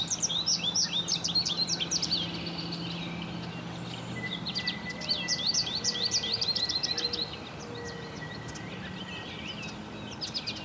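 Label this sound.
songbird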